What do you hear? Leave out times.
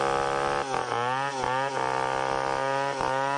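Large two-stroke chainsaw running under load, ripping a log lengthwise into a plank. The engine note rises and dips again and again as the bar works through the wood.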